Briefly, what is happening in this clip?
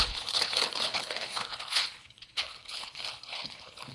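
Wooden rolling pin rolling pie dough under a sheet of parchment paper.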